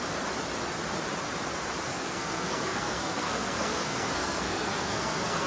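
Waterfall running in high flow over rock ledges: a steady, unbroken rush of white water.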